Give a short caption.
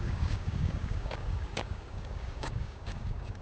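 Wind buffeting the microphone outdoors: an uneven, gusting low rumble that rises and falls.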